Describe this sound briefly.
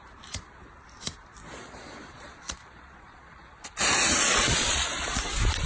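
About eight sharp clicks while the fuse of a Jorge Bazooka 30 mm crash-ball mortar tube is being lit.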